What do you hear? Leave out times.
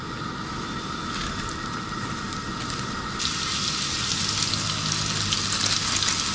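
Floured chunks of panfish frying in hot oil in a skillet on a gas camp stove: steady sizzling over the low rush of the burner flame.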